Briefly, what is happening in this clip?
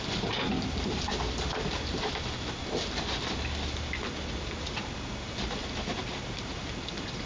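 Pet rats eating peas and fishing them out of a ceramic water bowl: a faint, irregular patter of small clicks and taps.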